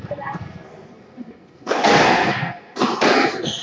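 Squash ball struck by racket and hitting the court walls: two loud impacts about a second apart, each ringing out in the court.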